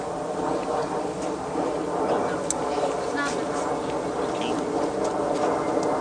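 A steady droning hum with a few light clicks and rustles.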